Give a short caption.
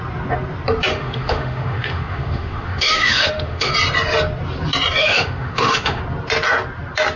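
A cooking utensil scraping and clinking against a pan, stirring minced pork into simmering coconut cream until it cooks.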